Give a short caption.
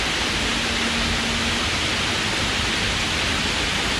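Water pouring over a low concrete dam spillway and splashing into the pool at its foot: a steady rushing hiss that does not change.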